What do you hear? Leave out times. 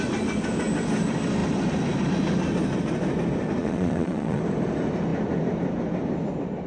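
Freight cars of a passing mixed freight train rolling by.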